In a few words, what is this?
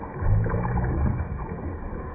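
pool water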